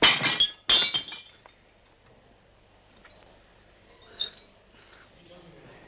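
Glass bottles and drinking glasses crashing to the floor and shattering as a tablecloth is yanked off a table. There are two loud crashes close together with glass tinkling after them, and a single clink a few seconds later.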